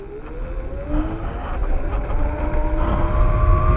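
Kaabo Wolf Warrior X Pro electric scooter's motor whining as it speeds up, the whine rising in pitch over the first few seconds and then holding steady at cruising speed, over low road and wind rumble.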